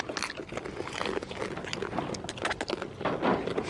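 Irregular close rustling and crackling clicks as goats nose and press against the handheld camera.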